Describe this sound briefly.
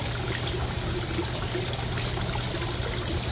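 Small garden-pond waterfall spilling steadily from a stone spillway into the pond, over a steady low hum.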